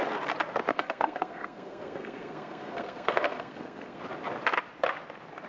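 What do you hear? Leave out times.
Irregular sharp clicks and crackles over a steady rushing noise.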